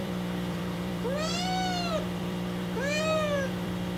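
A two-month-old black kitten meowing: two clear meows, each rising then falling in pitch, about a second and a half apart, with the tail end of another at the very start. The owner wonders whether the constant meowing comes from unease in an unfamiliar home or from calling for her mother.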